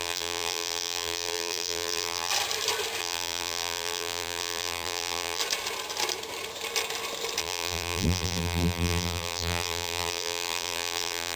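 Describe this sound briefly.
A gas-fired live-steam Mamod 0-4-2 garden-railway locomotive running, a rapid mechanical clicking and rattling with steam hiss.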